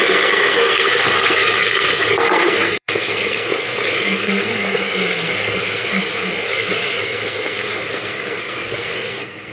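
Sliced onions sizzling in hot oil in an aluminium pressure cooker as they are stirred with a spatula. The sizzle is loudest just after the onions go in, eases off slowly, and cuts off shortly before the end.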